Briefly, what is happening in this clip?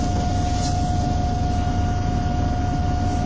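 Inside a MAN 18.220 single-deck bus, its six-cylinder diesel idling with the bus at a standstill: a steady low rumble under a constant high whine.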